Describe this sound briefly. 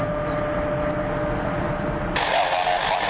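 Boeing 777 jet engines heard from the ground as the airliner climbs away after takeoff: a steady low rumble with a thin steady whine.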